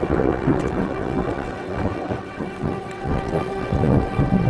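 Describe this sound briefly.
Thunder from a supercell thunderstorm rumbling and fading away, with rain falling.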